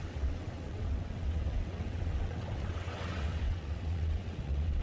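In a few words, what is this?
sea waves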